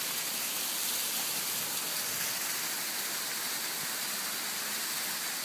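Waterfall spilling down a rock cliff onto the rocks below: a steady rushing hiss of falling water.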